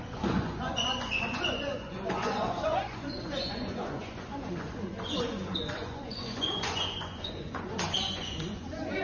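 Table tennis rally: the ball clicking sharply off the bats and the table in quick strikes, with voices in the background.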